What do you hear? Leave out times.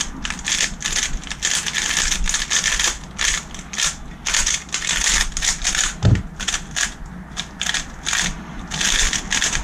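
Speedcubes (3x3, 4x4 and 2x2 plastic puzzle cubes) turned at speed: fast runs of clicking and clacking as the layers snap round, broken by short pauses.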